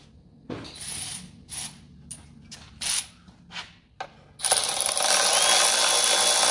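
A few short ratcheting clicks as a socket and extension are fitted to the fuel-pump clamp bolt, then about two-thirds of the way in a cordless power tool starts and runs steadily, driving the clamp bolt in.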